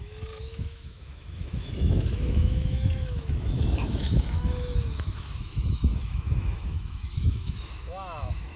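Gusty wind rumbling on the microphone, with the faint whine of a small radio-controlled plane's motor and propeller rising and falling in pitch as it flies past overhead.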